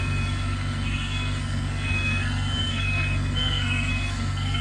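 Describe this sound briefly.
Diesel engine of a site dumper at track works running steadily, with a repeating warning beeper that alternates between two pitches.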